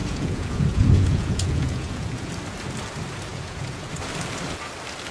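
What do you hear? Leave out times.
Steady rain falling through a thunderstorm.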